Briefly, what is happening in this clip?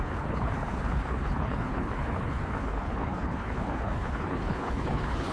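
Steady rumble of road traffic crossing a river bridge.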